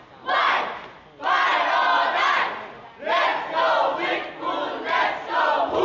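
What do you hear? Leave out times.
A cheerleading squad shouting a cheer in unison, in short chanted phrases with brief gaps between them.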